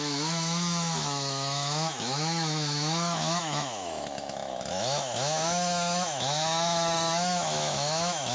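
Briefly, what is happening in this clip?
Stihl 070 two-stroke chainsaw cutting brush and saplings at high revs, its pitch wavering rapidly under load.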